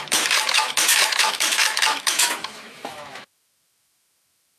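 A rapid, irregular run of sharp clacks, about five a second, which fades and cuts off abruptly about three seconds in, leaving dead silence.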